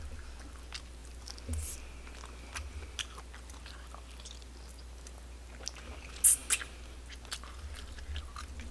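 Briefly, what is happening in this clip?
A person eating barbecue pig's trotters (jokbal) by hand, biting and chewing meat from the bone with scattered wet clicks and smacks.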